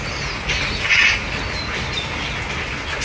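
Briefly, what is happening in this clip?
Steady rain hissing.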